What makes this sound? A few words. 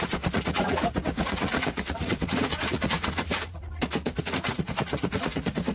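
hammering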